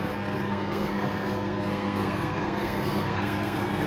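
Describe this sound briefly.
Steady low hum of running engines with a constant drone, slowly growing louder.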